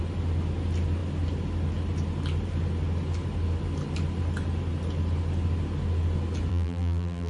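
Steady low hum of room noise, with a few soft scattered clicks and taps of eating from plates by hand.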